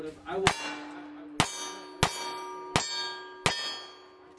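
Five gunshots in a quick string, roughly 0.7 s apart, each answered at once by the ring of a struck steel target. The rings overlap and die away after the last shot.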